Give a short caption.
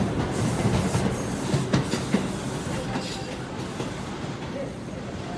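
A New York City Subway 2 train of R142 cars departing an elevated station.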